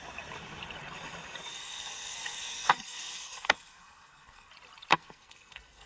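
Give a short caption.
Scuba diver breathing underwater through a regulator, heard through the camera housing. Slow breath cycles go by.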